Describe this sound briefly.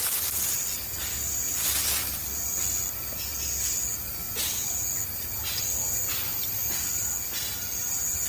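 Insect chirping.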